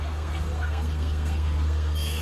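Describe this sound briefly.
Steady low rumble of a passenger train coach rolling slowly over the tracks, heard from its open doorway.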